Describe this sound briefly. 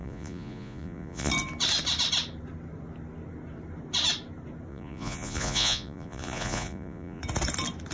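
A Java sparrow bathing in a shallow ceramic water bowl, splashing in short, repeated bursts, with small-bird chirps from a zebra finch.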